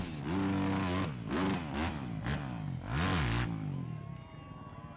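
Dirt-bike engine revving hard, its pitch rising and falling several times in quick succession. It drops away about four seconds in.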